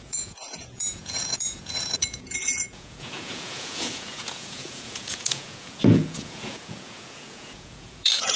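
Metal clinks and taps from handling a miniature aluminium four-cylinder model engine, the Toyan FS-L400: a quick run of sharp, ringing clinks, then one dull thud about five and a half seconds in as it is set on the mat, and a few more clicks near the end.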